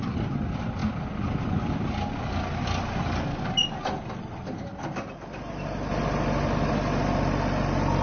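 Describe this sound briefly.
Sonalika tractor's diesel engine running unevenly as it pulls a trolley across a field.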